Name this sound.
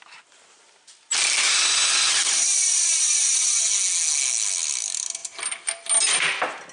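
power tool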